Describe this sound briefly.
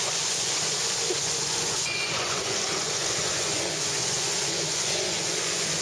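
Motorbike ridden through water covering the road: its engine running under a steady rush of spray and wind noise.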